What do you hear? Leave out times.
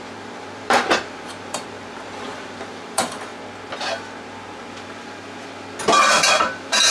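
A stainless steel saucepan and metal utensils clinking: a few separate sharp clinks.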